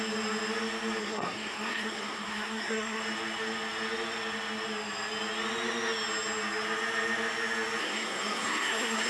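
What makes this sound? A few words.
tricopter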